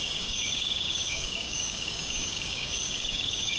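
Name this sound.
insects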